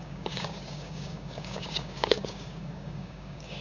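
Paper pattern sheets being handled, with faint rustles and a few light clicks scattered through, over a steady low hum.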